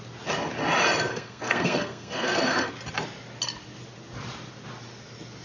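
Square ceramic plate scraping across a granite countertop as it is slid and turned: three rasping scrapes in the first three seconds, then a few light clicks and softer handling.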